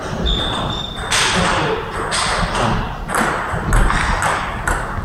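Celluloid-type table tennis ball clicking off the paddles and the table during a rally. The light, sharp hits come roughly every half second to a second.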